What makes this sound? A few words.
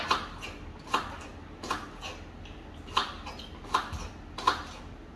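knife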